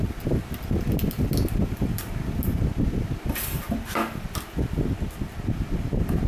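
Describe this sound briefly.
Hands peeling cut strips of marble-pattern decorative sheet off a plywood door panel and handling the sheet: irregular rustling, light knocks and sharp clicks.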